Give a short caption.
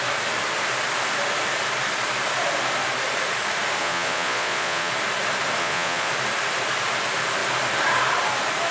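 Hot air rework station blowing a steady hiss of air onto a phone's circuit board, heating the metal shield can to loosen its solder.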